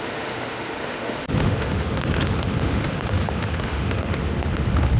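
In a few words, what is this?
rain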